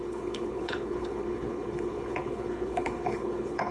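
A silicone spatula stirs a thick mayonnaise and sour cream sauce in a small bowl, with scattered soft clicks and taps of the spatula against the bowl. A steady low hum runs underneath.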